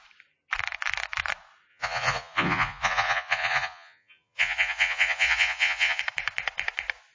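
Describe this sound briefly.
Typing on a Finalkey V81 Plus mechanical keyboard with Gateron Milky Yellow Pro linear switches lubed with 205 grease.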